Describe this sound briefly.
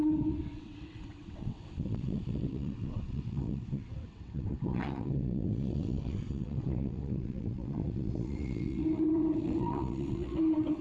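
Steel launching cradle carrying a barge rolling down slipway rails.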